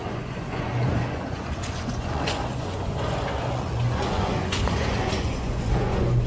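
An old Toyota pickup and a stock Chevy Trax creeping through a shallow, rocky creek: engines running low and steady, tyres going over wet stones, and a few sharp knocks about two and four and a half seconds in.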